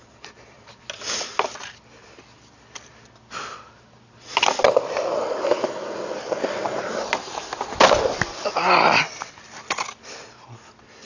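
Skateboard on concrete: a sharp snap as it sets off, then the wheels rolling steadily for about three seconds. About seven and a half seconds in comes a loud crack, the loudest sound, followed by a short scrape and a few clattering knocks as the trick fails and the board gets away from the rider.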